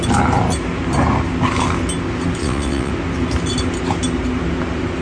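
Puppies giving short little calls while tussling over a plush toy, about four in the first two seconds and quieter after, with light clicks throughout.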